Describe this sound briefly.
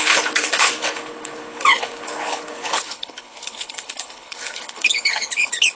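Paper wrapping of a blind-bag toy capsule being torn and crinkled by hand, in many quick crackles.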